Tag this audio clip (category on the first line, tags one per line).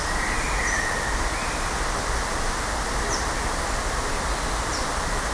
Soundscapes > Nature
alice-holt-forest
field-recording
nature
phenological-recording
raspberry-pi
soundscape